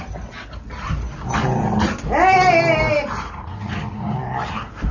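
Two dogs play-fighting: low growling and scuffling on the carpet, with one drawn-out whining yelp about two and a half seconds in that slides down in pitch.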